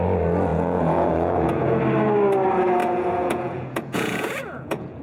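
Race car engine running, its pitch falling away about halfway through. Near the end a pneumatic wheel gun fires a short burst, followed by a few sharp metallic clicks, as a wheel is changed at a pit stop.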